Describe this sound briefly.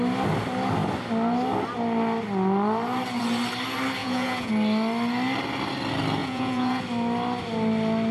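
Ford Sierra Cosworth's turbocharged 2.0-litre four-cylinder held at high revs through a burnout, its tyres spinning. The pitch keeps dipping and climbing back quickly as the throttle is worked.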